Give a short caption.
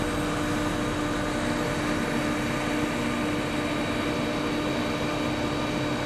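Heavy potato-harvesting machinery running steadily under load: diesel engine noise mixed with several steady humming tones from the machine's drives.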